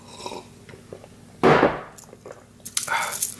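A sip of coffee: one short, loud slurp about halfway through, then a softer noise about a second later.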